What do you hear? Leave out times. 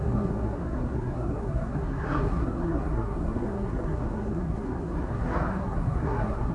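Steady rumble of road and engine noise from a vehicle being driven.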